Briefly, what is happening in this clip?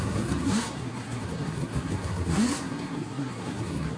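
Polaris XCR 800 snowmobile's three-cylinder two-stroke engine running at a steady idle just after starting.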